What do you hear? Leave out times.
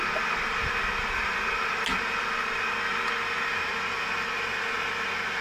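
Metal clicks from a Sharps .45-70 single-shot rifle's action being worked by hand.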